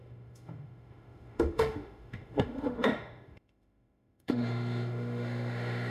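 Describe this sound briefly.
A few clunks as the lid and jar of a Cosori countertop blender are set in place.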